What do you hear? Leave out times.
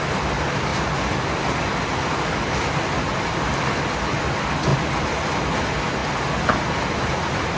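Steady rain falling, an even hiss of rainfall.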